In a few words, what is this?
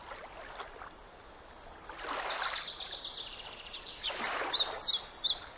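kayak paddle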